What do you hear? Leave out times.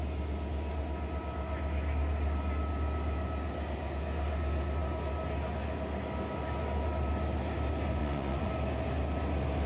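Diesel locomotives idling at a standstill, making a steady low engine hum with a few steady higher tones over it.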